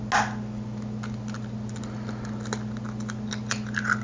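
Small clicks and taps from a clear plastic egg carton being handled while eggs are picked out, with one sharp click about a third of a second in. Near the end an egg is cracked open over a glass measuring cup.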